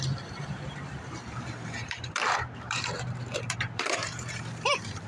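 Skateboard knocking and scraping on pavement, with a sharp clack of the board about four seconds in.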